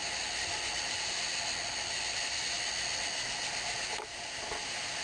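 Steady chorus of night insects, an even high buzzing haze, with one sharp click about four seconds in.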